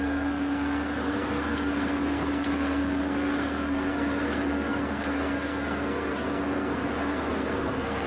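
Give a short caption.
Motorboat engine running steadily while under way, with a constant hum, mixed with rushing water and wind noise, heard from on board.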